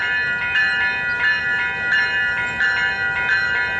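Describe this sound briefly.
A railroad warning bell ringing in quick, even strokes as a Canadian Pacific diesel locomotive leads a train slowly past.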